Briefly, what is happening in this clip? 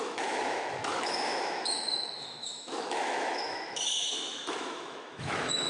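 Squash rally.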